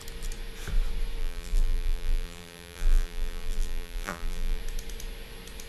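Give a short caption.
Light, irregular clicks of a computer mouse and keyboard while text is selected, copied and pasted, with a faint steady hum underneath.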